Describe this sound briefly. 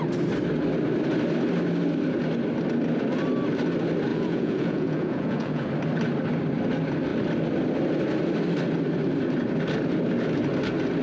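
Kumba, a Bolliger & Mabillard steel roller coaster, its train running at speed along the track: a loud, steady roar of wheels on steel rail, mixed with wind rush.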